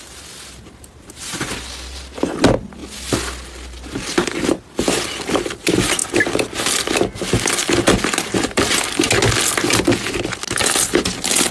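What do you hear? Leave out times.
Slime being pressed, squeezed and stretched by hands, giving dense rapid crackling and popping clicks.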